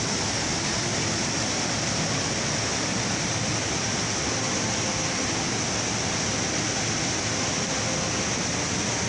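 Mountain torrent rushing over rocks in white water, a loud, steady, unbroken rush.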